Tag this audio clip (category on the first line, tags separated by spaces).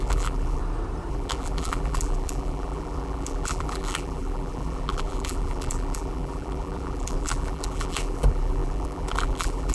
Sound effects > Objects / House appliances
Blue-brand Blue-Snowball console foley game insert nintendo-ds remove